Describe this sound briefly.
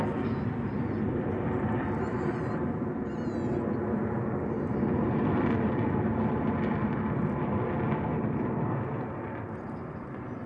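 Jet engine roar of a formation of Flanker-family twin-engine fighters flying overhead. It is loud and steady.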